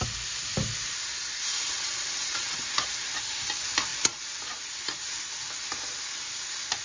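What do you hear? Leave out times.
Eggplant and king oyster mushroom pieces in a nonstick frying pan, with scattered clicks and taps.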